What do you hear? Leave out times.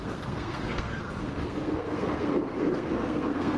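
Passenger coaches rolling slowly over the yard points, their wheels giving short squeals at several different pitches.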